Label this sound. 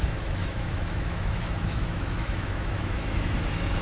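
diesel locomotive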